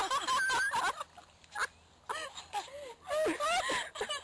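A woman laughing hard in loud bursts of rising and falling pitch, with a short breathless lull about a second in.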